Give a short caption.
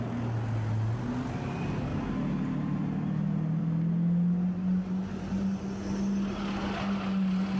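Supercar engines revving and accelerating in street traffic.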